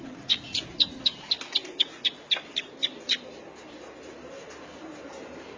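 A flock of domestic pigeons cooing in a low, continuous murmur. About half a second in comes a quick run of about a dozen short high chirps, some four a second, lasting about three seconds.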